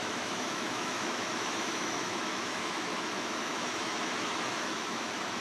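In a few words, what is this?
jet engine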